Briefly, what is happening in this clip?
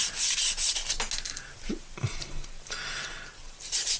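Fine sanding sponge rubbed quickly back and forth over a small plastic model-kit part, a hissy scraping in short rapid strokes.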